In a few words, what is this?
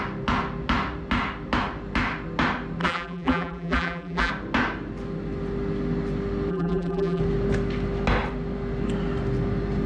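hammer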